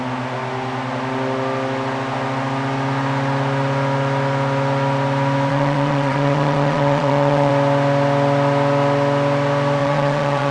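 Blower door fan running, a steady hum of several tones that slowly rise in pitch as the fan speeds up to pull the house down to test pressure for the air-leakage reading.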